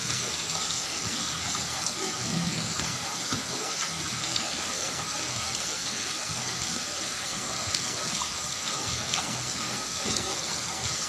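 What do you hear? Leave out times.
Steady hiss of background noise, with faint soft chewing and mouth sounds and occasional light clicks of fingers mixing rice and pumpkin curry on a steel plate.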